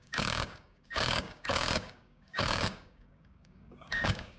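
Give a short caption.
Cordless drill driving a screw into painted wood in short squeezes of the trigger: about a dozen brief whirs with short gaps between them, the first few carrying a thin motor whine.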